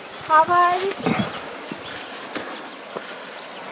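A short spoken word about half a second in, then quiet outdoor ambience with faint scattered clicks and rustles of footsteps on a forest path.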